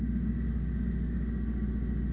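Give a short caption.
Ursus C-355 tractor's four-cylinder diesel engine running steadily under heavy load while pulling a two-furrow plough through heavy ground.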